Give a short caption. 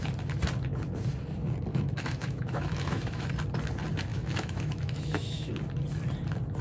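Irregular rustling, crinkling and clicking of belongings and plastic bags being handled and packed into a travel bag, over a steady low hum.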